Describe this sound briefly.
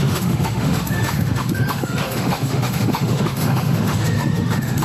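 Horse's hooves clip-clopping steadily on the road as it pulls a delman, a horse-drawn carriage, heard from aboard, over a low steady rumble.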